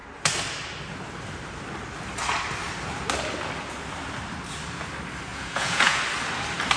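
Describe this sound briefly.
Ice hockey play.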